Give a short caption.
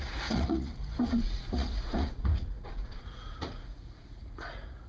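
Scattered light knocks and clicks with a few low thumps.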